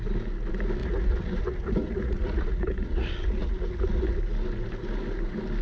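Wind buffeting the microphone while riding a mountain bike, a loud steady rumble with small rattles and knocks from the bike over rough ground.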